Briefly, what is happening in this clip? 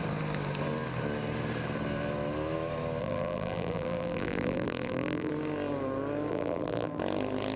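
Motorcycle engine running on frozen water, its revs rising and falling again and again as the bike rides over the ice, over a steadier lower engine note.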